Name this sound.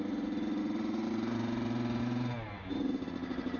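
dirt bike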